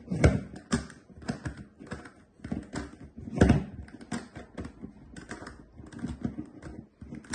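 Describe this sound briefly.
Plastic GAN Megaminx puzzle being turned one-handed.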